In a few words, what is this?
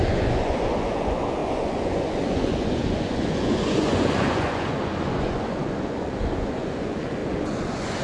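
ocean surf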